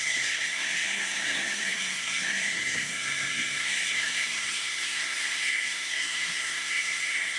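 Zip-line trolley running along the steel cable: a steady whirring hiss with a faint tone that sinks slowly in pitch as the trolley slows toward the landing platform. A few light knocks near the start.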